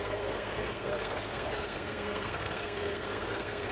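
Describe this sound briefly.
Massey Ferguson 240 tractor's three-cylinder diesel engine running steadily as it drives.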